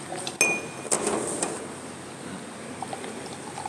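Glass and metal tableware clinking: a sharp clink with a short ring about half a second in, then a few more knocks and a brief liquid sound.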